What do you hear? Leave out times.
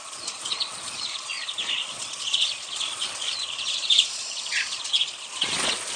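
A flock of small birds chirping and twittering without a break, many short high calls overlapping.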